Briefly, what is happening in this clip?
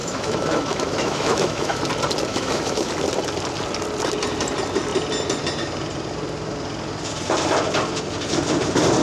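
Heavy crawler excavator's diesel engine running under load while its steel bucket works hard Black Jurassic rock.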